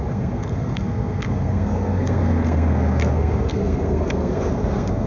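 A car engine rumbling, loudest about halfway through, with scattered small clicks and crunches of someone chewing fried jalapeno poppers.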